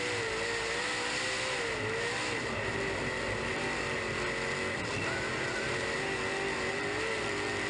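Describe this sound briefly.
Dirt late model race car's V8 engine at racing speed, heard from inside the cockpit, its pitch rising and falling again and again with the throttle. A steady high whine runs over it.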